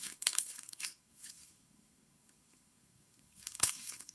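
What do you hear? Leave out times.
Hands squishing and folding glossy glitter slime.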